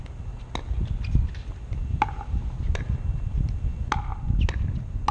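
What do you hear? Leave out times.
Pickleball rally: a run of sharp, hollow pops from paddles hitting the plastic ball and the ball bouncing on the hard court.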